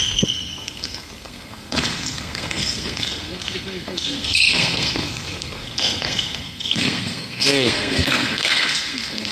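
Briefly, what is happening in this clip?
Futsal being played on a wooden gym floor: many short, high shoe squeaks, thuds of the ball being kicked and bouncing, and players calling out now and then.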